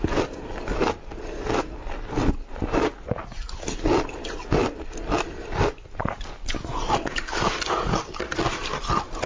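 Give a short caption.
Crushed ice crunched and chewed in the mouth, close-miked: a dense, continuous run of crackling crunches. A metal spoon scrapes and scoops the ice in a glass bowl in between bites.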